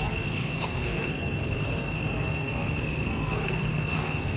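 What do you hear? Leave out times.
Insects trilling steadily in the forest: one unbroken high ringing tone, faint, over a low background hum with a few soft clicks.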